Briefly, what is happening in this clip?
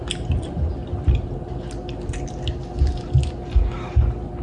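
Close-up chewing and biting of a sauce-coated fried chicken wing, with irregular wet mouth clicks. A faint steady hum runs underneath.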